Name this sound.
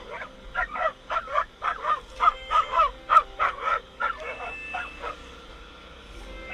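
dog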